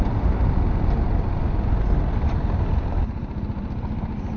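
BMW G310GS single-cylinder motorcycle riding, its engine running under a heavy rush of wind noise as it slows. About three seconds in the rush falls away, leaving a quieter, even engine beat at low revs.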